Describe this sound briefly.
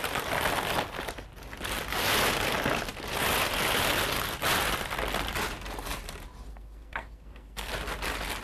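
Thin plastic carrier bag rustling and crinkling in loud bursts as hands rummage in it and lift out takeout containers.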